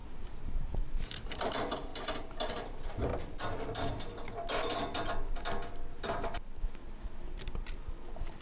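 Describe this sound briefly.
Metal chain and ring latch rattling on a white wire pet pen's gate as it is unfastened and swung open.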